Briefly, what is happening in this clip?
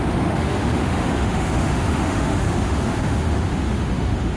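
Big ocean surf breaking and washing in: a steady, even rush of wave noise.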